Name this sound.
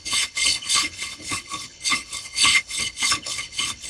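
knife scraping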